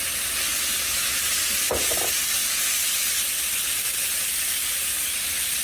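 Ground beef frying with onions and peppers in a skillet, a steady sizzling hiss, with one sharp knock about two seconds in.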